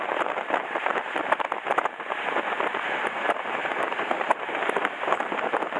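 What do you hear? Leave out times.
Passenger train running at speed, heard from the open side of the carriage: a steady rushing rattle of wheels on the rails and passing air, densely flecked with small clicks.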